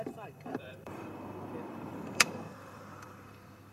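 A film clapperboard snapped shut once: a single sharp clack about two and a half seconds in, after a brief spoken call near the start.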